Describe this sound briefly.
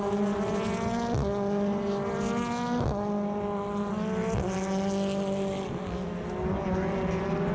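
A pack of BTCC touring cars, turbocharged 2.0-litre four-cylinder engines, accelerating out of a hairpin one after another, each engine rising in pitch and dropping back at the upshifts as the cars pass in a continuous stream.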